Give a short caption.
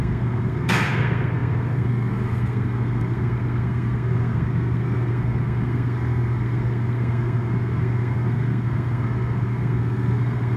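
A steady low hum over distant road traffic noise, unchanging in level.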